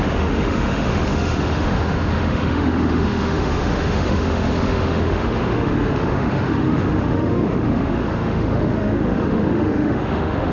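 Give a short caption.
Racing kart's engine running hard on track, heard close up from the driver's seat, its note shifting as the kart goes through the corners.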